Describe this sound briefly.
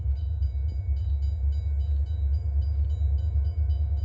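Level crossing bells ringing as a diesel-hauled grain train approaches.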